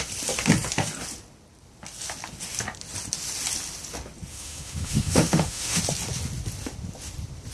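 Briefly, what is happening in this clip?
Horned goats scuffling and butting in a straw-bedded stall: rustling straw, hoof steps and scattered knocks.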